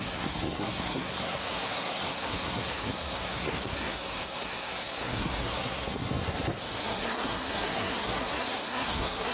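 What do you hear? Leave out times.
Small lake waves washing in around the shallows, with steady wind buffeting the microphone.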